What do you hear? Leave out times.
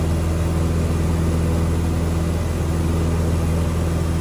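Single-engine light aircraft's piston engine running at steady full power through the takeoff and climb, heard inside the cockpit as a loud, even drone with a deep hum.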